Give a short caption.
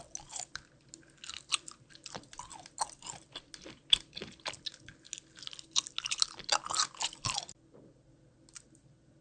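Someone biting and chewing gummy and jelly candies, including sugar-coated gummy balls.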